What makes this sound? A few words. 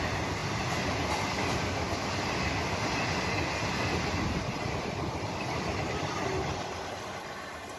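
passenger train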